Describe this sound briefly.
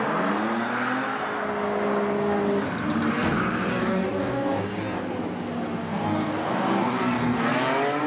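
Race car engines running hard around a circuit, one car after another.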